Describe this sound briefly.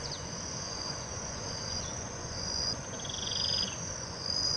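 A faint chorus of calling insects and frogs in wet riverside vegetation: a steady high chirring.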